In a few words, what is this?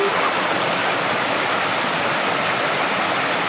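stream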